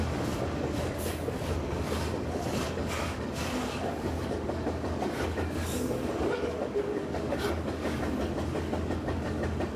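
Double-stack intermodal freight train running at speed, heard from on board a well car. There is a steady low rumble with irregular clicking and clattering from the wheels and cars.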